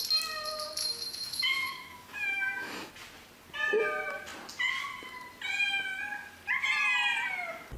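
Domestic cats meowing: a run of about seven short, high meows, most falling in pitch, then near the end one higher, rising-and-falling kitten mew.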